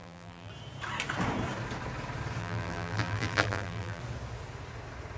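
An engine running steadily, coming up about a second in, with a few sharp clicks over it.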